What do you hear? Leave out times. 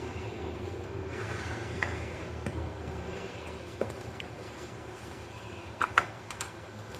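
Knocks and clatter of a plastic mixing bowl being set down and moved about on a kitchen counter.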